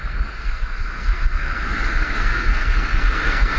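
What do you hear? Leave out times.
Wind buffeting a head-mounted camera's microphone during a downhill ski run, with the steady hiss of skis sliding over snow.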